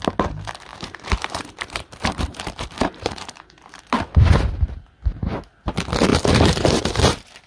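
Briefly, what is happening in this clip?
Plastic wrapping being torn and crinkled by hand: irregular crackling and tearing.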